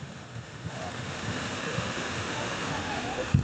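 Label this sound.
fireworks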